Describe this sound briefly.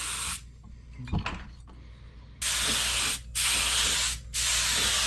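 Small gravity-feed paint spray gun spraying a coat of paint onto small metal parts in short trigger pulls.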